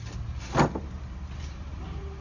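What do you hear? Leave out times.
Low steady vehicle rumble.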